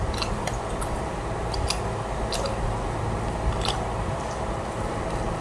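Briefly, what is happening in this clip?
A person eating: chewing, with about nine scattered, sharp clicks from a utensil and the paper food box, over a low steady hum.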